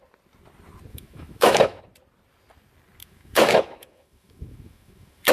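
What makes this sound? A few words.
revolver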